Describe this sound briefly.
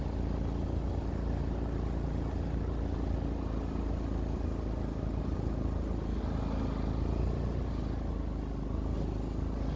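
ATV engine running steadily as it breaks trail through fresh snow, an even drone with no change in speed.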